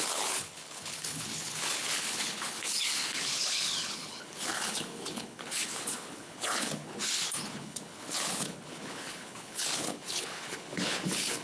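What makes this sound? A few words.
dough handling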